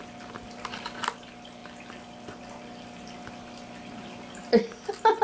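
Light clicks and taps of small plastic toy figures being handled and fitted onto a plastic stand, over a steady low hum. A short voice sound comes near the end.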